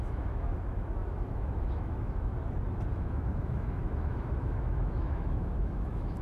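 Distant jet noise of an Airbus A340-600's four Rolls-Royce Trent 556 turbofans at takeoff thrust during the takeoff roll, a steady low rumble.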